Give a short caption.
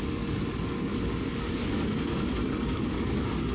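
Steady low rumble of commercial laundrette washing machines and tumble dryers running.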